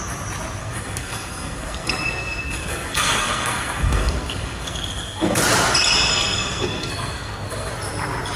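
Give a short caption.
Badminton rally on an indoor court.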